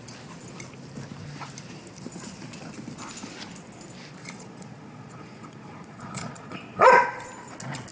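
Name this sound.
dog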